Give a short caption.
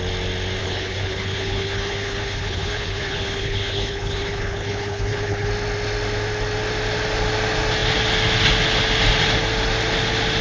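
Sport motorcycle engine running at a steady cruising speed.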